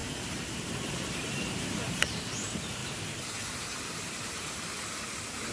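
Wind rumbling on the phone microphone over a steady outdoor background hiss, with one sharp click a little over one and a half seconds in.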